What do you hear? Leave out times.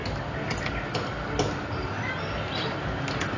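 Steady background hiss with scattered short, high chirps and ticks.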